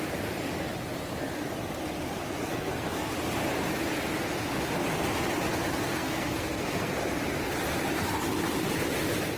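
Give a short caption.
Small ocean waves breaking and washing up a sandy beach.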